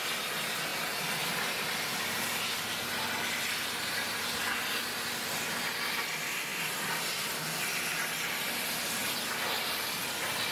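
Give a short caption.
Hypertherm Powermax plasma torch on a CNC table cutting corrugated steel sheet: the plasma arc gives a steady hiss that does not break.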